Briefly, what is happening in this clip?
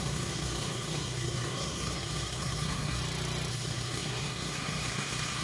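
Engine of a 6500 W portable generator set running steadily under its governor, at a speed set to about 3500 rpm for 60 Hz output.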